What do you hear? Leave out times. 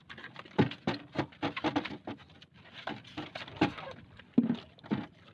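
Irregular knocks, clicks and rubbing as fishing line is handled and wound onto a styrofoam float with a flag pole, close to the microphone in a small wooden boat.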